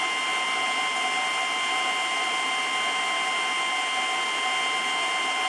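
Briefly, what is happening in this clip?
Aquarium pump and filter running with rushing water: a loud, steady hiss with a constant motor whine over it.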